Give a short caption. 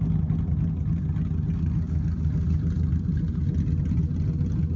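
2015 Mustang GT's 5.0 V8 with an exhaust delete, idling loud and open with a choppy, uneven lope from a Ghost Cam tune. The pitch stays level throughout, with no revs.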